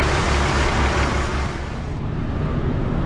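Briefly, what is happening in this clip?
Diesel engine of heavy earthmoving equipment running steadily.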